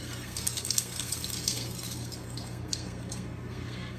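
Toasted, chopped pecans sliding off a pan into a mixing bowl: a soft, faint rustling patter, over a steady low hum.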